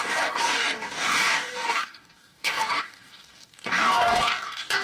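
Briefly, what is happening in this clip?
Hot oil sizzling in a large metal wok while a metal spatula scrapes and stirs it. It comes in two loud stretches with a short lull in between.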